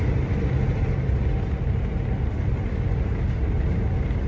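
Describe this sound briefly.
Steady drone inside a semi-truck's cab while cruising at highway speed: diesel engine and road noise with a few steady hums.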